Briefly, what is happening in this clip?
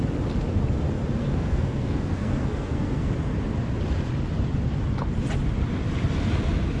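Surf washing over and around coastal rocks, with wind buffeting the microphone.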